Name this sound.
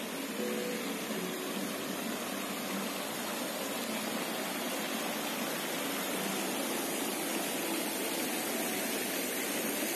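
water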